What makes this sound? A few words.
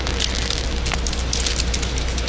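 computer mouse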